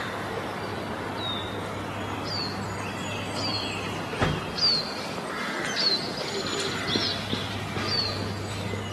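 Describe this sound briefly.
Wild birds singing faintly.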